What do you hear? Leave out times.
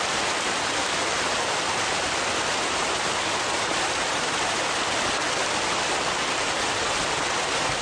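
Steady rushing of flowing river water.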